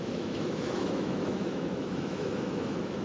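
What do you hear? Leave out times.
Low, muffled rushing of tidepool water surging around the rocks, heard through an underwater camera's housing, with a few faint clicks.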